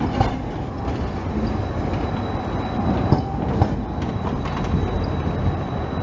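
Electric low-floor tram passing close by: a steady rumble of steel wheels on the rails, with scattered clacks and a faint high steady whine.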